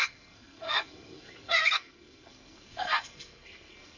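Amazon parrot squawking: four short, loud calls, roughly one a second.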